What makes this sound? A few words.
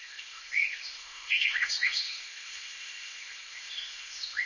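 songbirds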